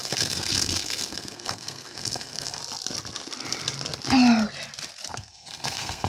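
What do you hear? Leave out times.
Crinkling and rustling of a DVD case and its packaging being handled, with scattered sharp clicks and taps.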